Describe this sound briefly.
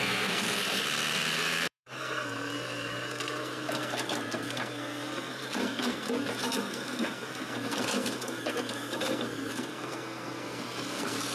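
Diesel engines of a wheeled excavator and a farm tractor running steadily, with frequent clanks and knocks from the excavator's bucket and arm as it digs earth and dumps it into a tractor trolley.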